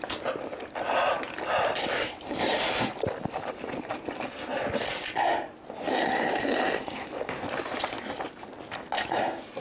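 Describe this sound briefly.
Two people eating spicy buldak fire noodles as fast as they can: noisy slurping and chewing at irregular intervals.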